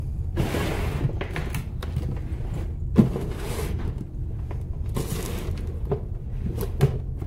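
Hands mixing and crumbling damp organic potting mix in a plastic tub: faint, irregular rustling and crunching with a few light clicks.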